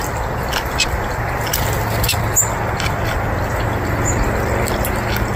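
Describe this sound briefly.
Goldfinches pecking and cracking seed in a wooden tray feeder: scattered small sharp clicks over a steady low rumble.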